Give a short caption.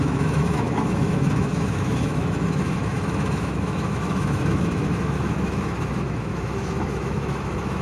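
Tata Hitachi crawler excavator's diesel engine running steadily under load while it digs and swings its boom.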